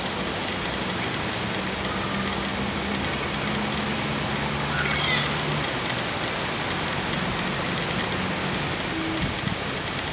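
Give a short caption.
Outdoor natural ambience.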